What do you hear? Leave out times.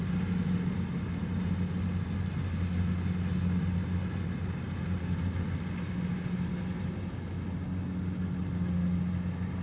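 Kubota rice combine harvester's diesel engine running steadily under load as it cuts and threshes the crop: a loud, low, even drone that swells and eases slightly a few times.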